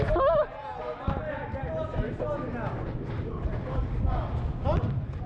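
A man's shouted voice at the start, then scattered thuds of a soccer ball being kicked on artificial turf, with one sharp thump about four and a half seconds in.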